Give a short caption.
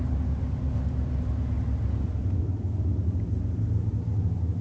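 Amphibious combat vehicle engines running on the water.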